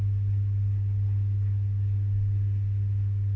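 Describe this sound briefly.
A steady low electrical hum: one deep, unchanging tone with faint higher overtones.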